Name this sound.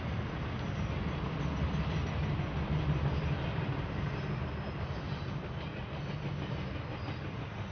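train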